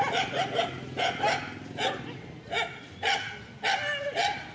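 Dogs scuffling and barking, about a dozen short barks in quick, uneven succession.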